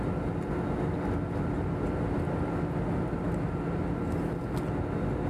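Cabin noise of an Airbus A320-family airliner in cruise, heard inside the cabin by the wing: a steady rush of air with an even engine drone and a few constant low hums, unchanging throughout.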